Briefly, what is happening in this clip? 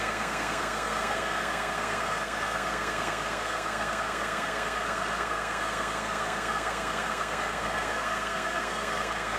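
Truck-mounted core drilling rig's power unit running steadily: an even engine drone with a constant high whine over it.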